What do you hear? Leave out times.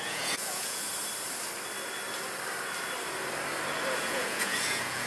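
Eggs, buns and beef patties sizzling steadily on a flat-top gas griddle.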